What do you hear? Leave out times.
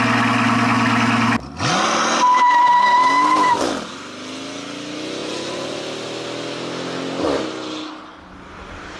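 Mercedes-AMG S65's twin-turbo V12 on a catless exhaust with its valves open, running at a steady fast idle on a cold start.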